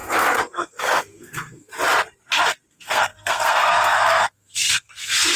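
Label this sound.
toy excavator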